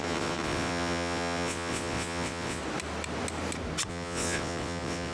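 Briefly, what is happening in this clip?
Irregular sharp taps and clicks of hard objects being knocked or handled, a few with a short ringing tone, over a steady rushing background noise.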